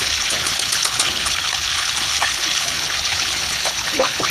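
A cleaver chopping into the husk of a green coconut: a quick run of sharp knocks about a second in, then a few scattered single strikes, over a steady background hiss.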